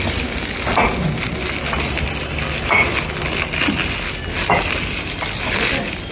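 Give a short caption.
Plastic wrapping on a camera box being torn and crinkled.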